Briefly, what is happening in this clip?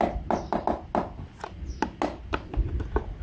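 Sharp clicks and taps of hard plastic as a toy's battery compartment and AA battery are handled, in quick irregular runs. Birds chirp briefly in the background.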